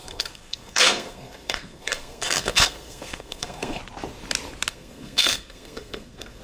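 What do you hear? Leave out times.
Cordless drill-driver running in several short bursts as it tightens the rear brake adjustment screw on a scooter's rear drum brake, with a few sharp clinks of metal tools between the bursts.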